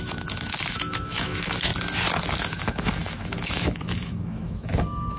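Plastic sticker sheet crinkling and crackling as it is handled, with a sticker being peeled off its backing. A dense run of crackly rustling for a few seconds, then quieter with a single tap near the end.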